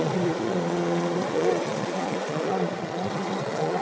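Jet ski engine running, its pitch rising and falling every second or so.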